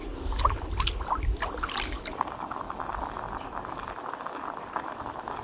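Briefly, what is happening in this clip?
Pot of liquid boiling hard over a wood campfire.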